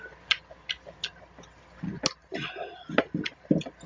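Close-miked chewing of rice and fish curry: sharp wet mouth clicks and smacks at irregular intervals, with short low thuds of chewing between them.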